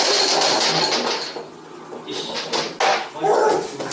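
Small push-along toy clattering as it is pushed over a hard floor, in two bursts that each open with a sharp knock: one right at the start, one about three seconds in.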